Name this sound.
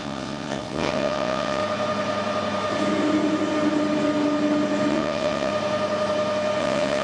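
metal lathe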